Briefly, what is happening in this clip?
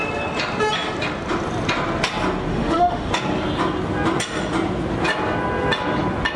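Busy construction-site noise on a steel segment-erection truss, with sharp metal knocks and clanks repeating throughout.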